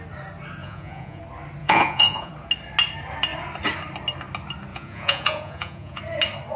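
A metal spoon stirring cocoa powder and water in a glass tumbler, clinking against the glass again and again at an uneven pace. It starts about one and a half seconds in with one sharp clink.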